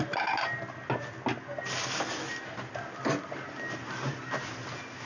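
Kitchenware knocking and clinking, a few separate light impacts: a quick cluster about half a second in, then single knocks near the middle and one more at the end.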